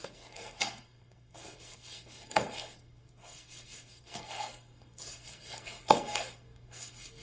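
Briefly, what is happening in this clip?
A chef's knife sawing through the crisp crust of a homemade loaf, slice after slice, each slice a run of rasping strokes. Several slices end in a sharp knock as the blade meets the wooden cutting board.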